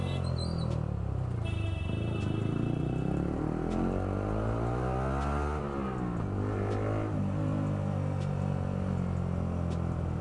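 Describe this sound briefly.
Yamaha R15 V3's 155 cc single-cylinder engine under way in slow traffic, its loud exhaust note rising and falling as the throttle is opened and closed.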